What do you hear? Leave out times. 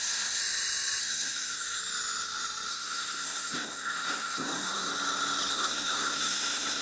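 Dental implant surgical drill in a contra-angle handpiece boring the implant site in the jaw bone.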